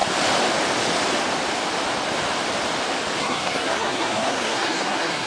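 Ocean surf breaking and washing over a rocky shore shelf: a steady rush of breaking waves that swells about half a second in.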